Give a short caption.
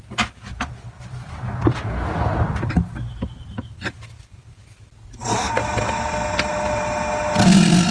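Turning tool cutting a spinning padauk blank on a wood lathe.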